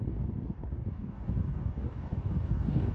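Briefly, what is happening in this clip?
Wind buffeting the microphone of a phone on a moving motorbike, mixed with the bike's running and road noise.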